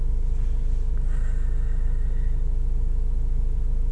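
Vauxhall Vivaro's 2.5-litre diesel engine idling steadily, a low even rumble heard from inside the cab.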